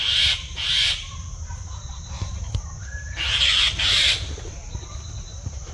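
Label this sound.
bird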